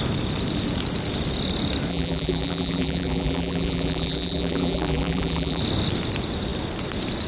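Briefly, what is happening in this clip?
Looped night ambience.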